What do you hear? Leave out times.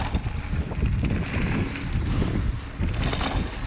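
Wind rumbling on the camera microphone as a mountain bike rolls fast down a dirt and gravel trail, with tyre crunch and frequent rattles and knocks from the bike over bumps.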